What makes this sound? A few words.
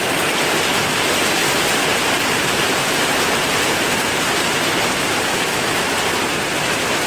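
rain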